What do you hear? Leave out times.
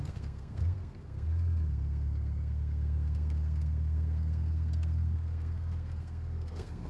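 Engine and road noise of a wooden songthaew (pickup-truck shared taxi) on the move, heard from its cab.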